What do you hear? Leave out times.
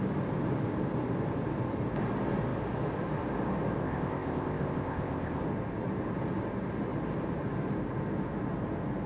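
A Jeep Avenger's 1.2 turbocharged three-cylinder petrol engine and road noise while driving, a steady drone.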